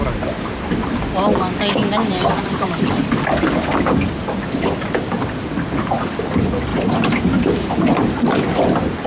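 Men talking among themselves over water moving against the hull of a small open boat, with some wind on the microphone.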